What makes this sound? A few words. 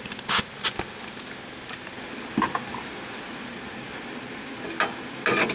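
car horn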